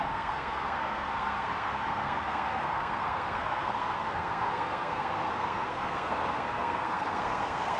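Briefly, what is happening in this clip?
A steady wash of road-traffic noise, with the faint drone of the approaching train's diesel locomotive coming and going underneath.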